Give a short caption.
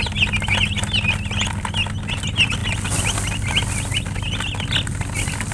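A flock of domestic chicks peeping continuously, a dense overlapping chorus of short high-pitched chirps.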